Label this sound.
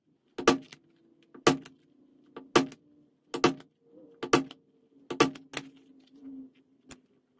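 leather punch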